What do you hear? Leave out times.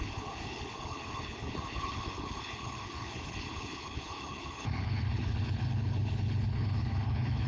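Distant BNSF diesel locomotives of a freight train climbing the grade with helper units: a steady engine drone with faint steady high tones.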